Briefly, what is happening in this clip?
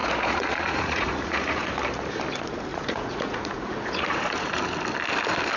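Small children's footsteps scuffing on asphalt and a child's bicycle with training wheels rolling.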